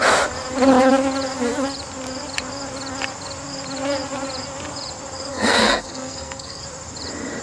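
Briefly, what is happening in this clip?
Honeybees buzzing around an opened top-bar hive, a steady hum, with scattered short clicks and knocks throughout.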